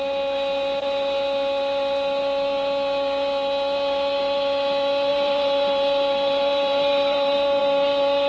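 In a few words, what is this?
commentator voice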